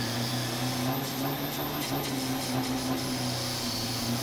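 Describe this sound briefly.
Modified drag-racing pickup trucks doing a tyre burnout. The engine is held at high revs at a steady pitch while the rear tyres spin on the tarmac with a harsh hiss.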